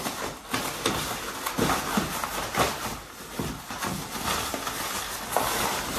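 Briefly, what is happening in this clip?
Plastic rain clothes rustling and crinkling as they are pulled on and adjusted, with irregular small knocks and scrapes.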